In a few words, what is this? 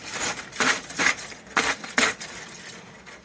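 aluminium foil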